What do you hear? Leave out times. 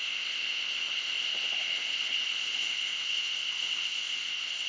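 Steady, high-pitched insect chorus droning without a break.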